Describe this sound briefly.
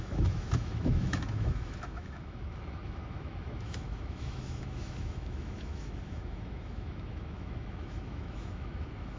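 Steady low rumble of wind and rain heard from inside a car.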